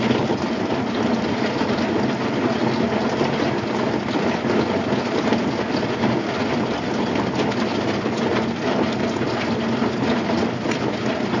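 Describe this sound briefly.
Heavy rain falling on a zinc sheet roof: a steady, dense patter of many small impacts, with no thunder.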